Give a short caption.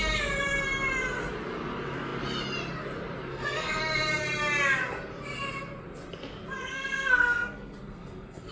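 A cat meowing over and over: about nine drawn-out, high-pitched meows, most falling in pitch.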